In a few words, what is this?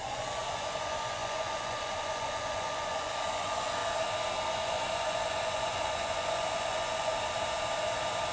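hair dryer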